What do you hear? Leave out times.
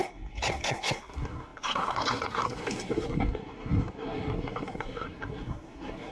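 Airsoft gun fire: a few sharp snaps.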